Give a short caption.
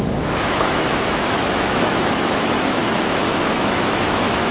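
Steady rush of a fast glacial-melt mountain stream pouring over rocks.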